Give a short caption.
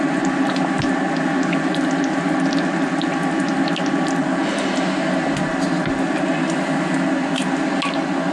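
A wooden spoon stirring and scooping thick, wet slow-cooked stew in a crock pot, with small clicks and scrapes.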